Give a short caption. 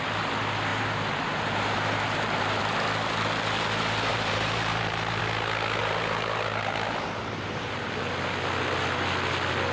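Light aircraft piston engines driving propellers.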